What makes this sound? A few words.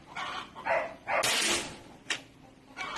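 dog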